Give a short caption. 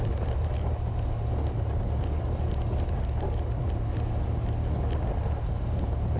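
Engine of a 2017 Polaris RZR 900 Trail side-by-side, a twin-cylinder, running steadily under way on a dirt track, heard from inside the open cab, with small scattered clicks from gravel under the tyres.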